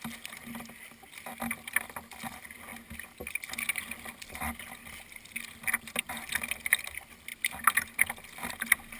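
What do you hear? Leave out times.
Water splashing and lapping against a sea kayak's hull as it is paddled, in irregular splashes.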